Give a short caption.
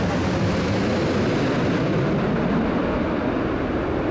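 Airbus A380 jet engines running as the airliner passes.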